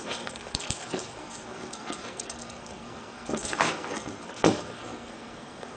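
Pembroke Welsh corgi puppy scrambling and pouncing after a feather wand toy: scattered scuffles and clicks, a denser burst of rustling about three and a half seconds in, and a sharp knock near five seconds.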